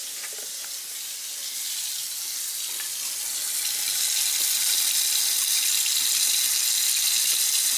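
Kitchen tap running hot water in a steady stream, the flow growing louder about four seconds in.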